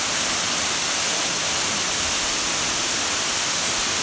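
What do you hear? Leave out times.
Slender waterfall splashing into a shallow pool: a steady, even rush of falling water, brightest in the upper range.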